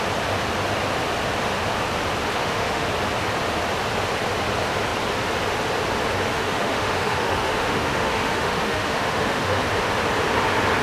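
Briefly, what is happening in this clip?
River water rushing over a stone weir.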